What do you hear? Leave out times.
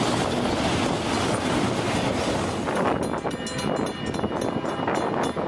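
Double-stack freight train rolling past at close range, its wheels and cars making a loud, steady rumble and clatter on the rails.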